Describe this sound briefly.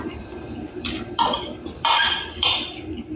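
A metal spoon clinking and scraping against a glass plate as food is scooped up, with chewing between. The clinks are irregular and sharp, and a few of them are much louder.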